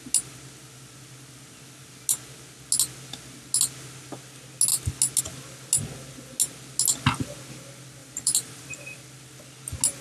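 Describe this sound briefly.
Scattered computer mouse clicks and keyboard key presses, coming singly or in quick little clusters with gaps between, over a faint steady hum.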